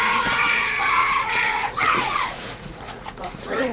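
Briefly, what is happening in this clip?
Young players' voices cheering.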